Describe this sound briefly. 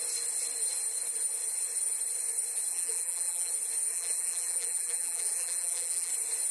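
Sieg SC4 lathe turning a cast-iron Stuart 10V flywheel at about 200 RPM, an aluminium-type carbide tip cutting the metal.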